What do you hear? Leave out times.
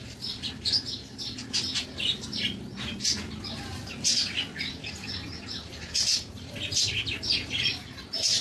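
Small birds chirping over and over in quick, irregular calls, above a low steady hum.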